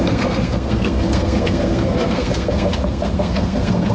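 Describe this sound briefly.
AMX Caravelle X4500 diesel railcar under way, heard from inside its driver's cab: a steady engine drone with wheels running on the rails and faint rail clicks.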